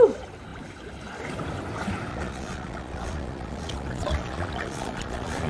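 Water gently splashing and lapping as a dog paddles through a calm sea pool. A short high-pitched vocal call sounds right at the start.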